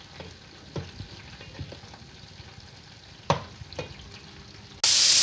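A wooden spoon stirring chunks of beef in a pot, with a few light knocks of the spoon against the pot as the meat cooks off its juices. Near the end it switches abruptly to loud, steady sizzling of food frying.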